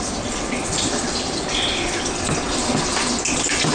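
Bathroom sink tap running into the basin, a steady faint water noise with a few light clicks.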